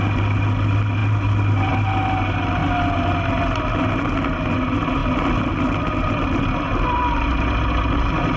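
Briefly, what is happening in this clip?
1995 Honda Foreman ATV's single-cylinder four-stroke engine running under way, its note rising and easing several times as the throttle changes.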